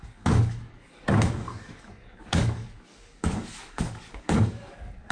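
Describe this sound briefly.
Boxing gloves punching a freestanding punching bag.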